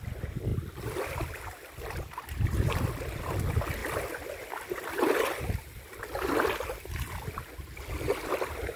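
Wind gusting on the microphone in low rumbles that come and go, with light, irregular splashing and lapping of shallow water as a man wading scoops water over his head.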